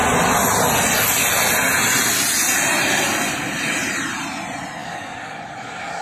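Radio-controlled model jet running at full power on its takeoff run: a loud, even rushing jet noise. About three and a half seconds in it lifts off, and the sound fades as the jet climbs away.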